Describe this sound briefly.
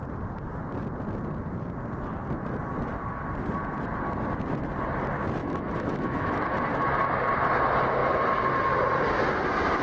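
Boeing 747-8 freighter's four GE GEnx-2B turbofans at takeoff thrust as it lifts off and climbs out.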